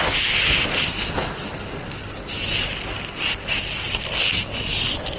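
Clothes and plastic packaging rustling as they are handled and unfolded, in uneven soft scratchy swishes.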